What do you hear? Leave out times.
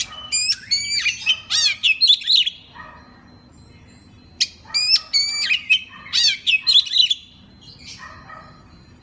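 Oriental magpie-robin (kacer) singing loudly in fast bursts of chirps, trills and whistled notes.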